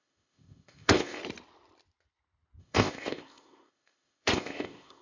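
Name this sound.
shotgun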